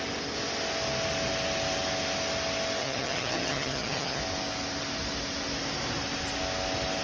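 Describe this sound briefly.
Pressure-washer pump running steadily with a hum while its water jet hisses onto a car's body and wheels.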